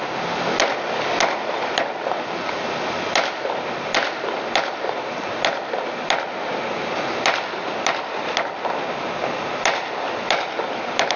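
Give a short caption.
Fireworks going off.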